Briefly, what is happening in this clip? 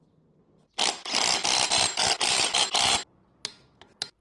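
Ratchet wrench run in fast.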